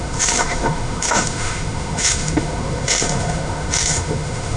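Fresh coriander being cut by hand: about six faint, short, crisp cuts, roughly one a second.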